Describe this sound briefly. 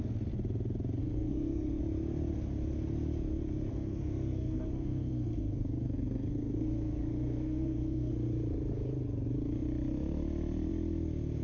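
Motorcycle engine running steadily and loud.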